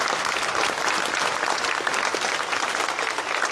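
A large audience applauding, many hands clapping densely and steadily.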